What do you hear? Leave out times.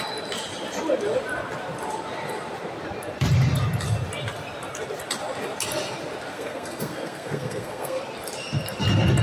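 Table tennis balls clicking off paddles and tables, short sharp ticks at irregular times from rallies at the surrounding tables, with people's voices in between.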